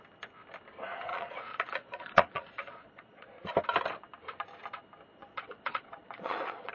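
Clicks, rattles and scraping as the circuit board of a Memotech ZX81 add-on keyboard is pushed and worked against its aluminium case, where it is stuck. One sharp knock comes a little under two and a half seconds in.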